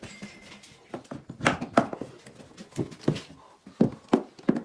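A raccoon stuck inside a wall vocalizing in a string of short, harsh bursts, about eight of them starting one and a half seconds in.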